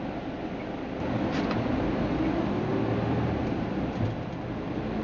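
Truck tractor's diesel engine and road noise heard from inside the cab while driving, the engine note rising as it pulls away harder about one and a half seconds in. A few light clicks sit on top.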